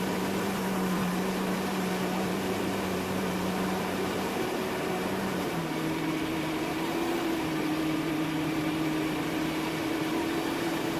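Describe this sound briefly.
The engine and propeller of a remotely piloted Pawnee aircraft, heard from inside its fuselage, running at steady high power through the take-off run and climb.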